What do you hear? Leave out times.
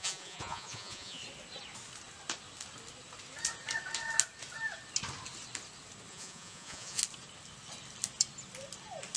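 Chickens clucking and calling on and off, with scattered sharp knocks and taps.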